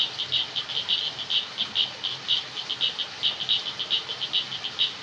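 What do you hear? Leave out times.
Chorus of frogs calling in rapid, short, high-pitched pulses, going on without a break.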